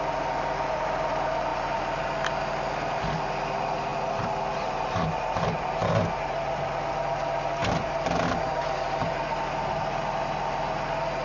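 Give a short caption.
Volvo Penta 4.3 V6 marine engine, a newly installed replacement, idling steadily.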